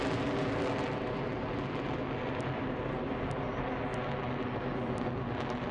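Four Blue Angels F/A-18 Hornet jets flying over in close formation: a loud, steady jet engine noise, its high hiss dropping away about a second in.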